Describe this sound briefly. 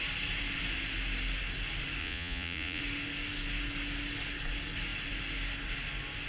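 Snowmobile's four-stroke three-cylinder engine running steadily under way.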